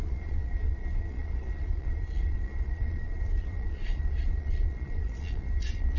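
Steady low rumble with a thin, steady high whine over it; from about four seconds in, a few light clicks of a spoon against a plate.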